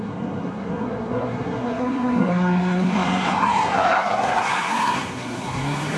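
A small hatchback's engine pulling hard as the car comes round a bend and passes close, with its tyres squealing in the middle. Near the end the engine note dips and then climbs again.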